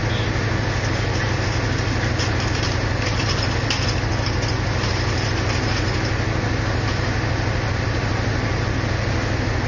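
Diesel locomotive of a stationary passenger train idling: a steady, unchanging low engine rumble.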